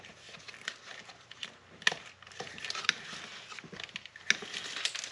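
Light, irregular clicks and scrapes of nylon trimmer line being pushed by hand through the eyelet of a line trimmer's plastic spool head.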